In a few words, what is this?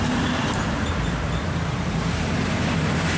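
machinery rumble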